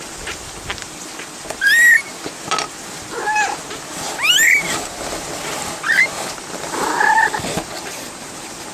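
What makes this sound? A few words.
kitten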